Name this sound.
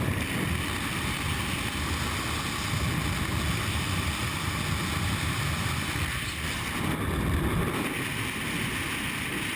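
wind noise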